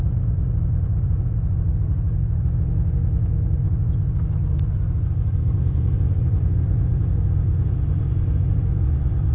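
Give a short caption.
Snowmobile engine running at a steady cruising speed.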